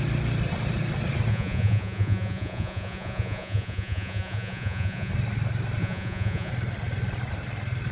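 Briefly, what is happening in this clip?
ATV engine running steadily as it rides along a bumpy dirt trail, a constant low drone.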